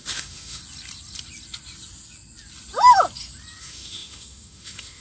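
A single short, high call that rises and then falls in pitch, about three seconds in, over faint outdoor background noise.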